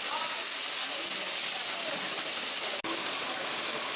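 Fish sizzling on a hot grill: a steady, loud hiss, broken by a momentary dropout about three seconds in.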